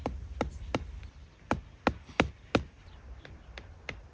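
Mallet knocking a plastic tent stake into the ground: a steady run of sharp taps about three a second, with the loudest three strikes near the middle.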